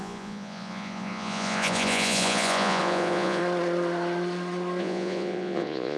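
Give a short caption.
Rally car engines running hard at high revs, each held at a steady pitch.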